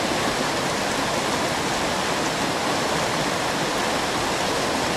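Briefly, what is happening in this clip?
Fast mountain river running over stones: a steady, even rush of water.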